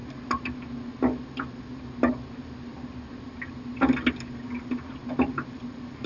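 Scattered light knocks and clicks against a small aluminum boat as a leopard shark is held and handled aboard, over a steady low hum. The knocks come at irregular times, the loudest about 1, 2 and 3.8 seconds in.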